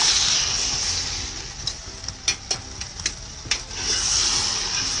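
Native chicken pieces sizzling in hot oil with ginger, garlic and onion as they are stirred in the pot. The sizzle is loudest at the start, eases off in the middle and swells again near the end, with a few sharp clicks of the stirring utensil against the pot in between.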